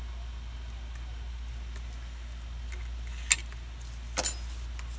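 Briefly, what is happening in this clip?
Small clicks and taps of circuit boards and tweezers being handled on a workbench.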